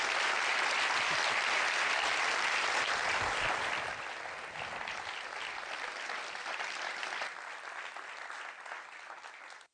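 Audience applauding, the clapping thinning and fading over several seconds, then cutting off abruptly near the end.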